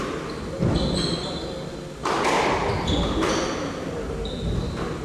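Squash rally: about six sharp ball strikes off rackets and walls echoing in the hall, the loudest about two seconds in, with the players' shoes squeaking on the wooden court floor.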